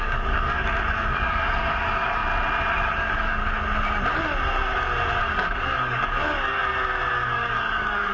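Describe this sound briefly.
Repco V8 racing engine of a 1969 Brabham BT31 running hard on track, heard onboard over wind noise.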